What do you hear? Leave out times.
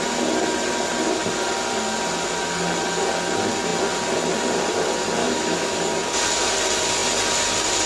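A 1954 Kalart Victor 65-10 16mm sound projector running a film: a steady mechanical whir with the film's optical soundtrack playing through the projector's amplifier.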